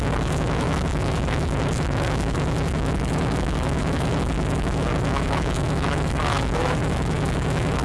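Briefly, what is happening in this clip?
Harley-Davidson Twin Cam V-twin idling right beside the handlebar-mounted microphone, a steady, very loud low rumble that overloads the recording.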